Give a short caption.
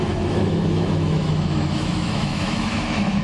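Motor vehicle running, heard from inside its cabin: a steady low engine hum with road noise.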